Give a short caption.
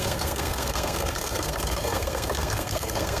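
Fishing boat's engine running steadily under a continuous rushing hiss of water from the deck sprayers and the hull's wash.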